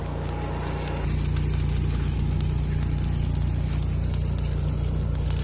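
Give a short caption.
Stick welding a steel continuous fence panel to a pipe post.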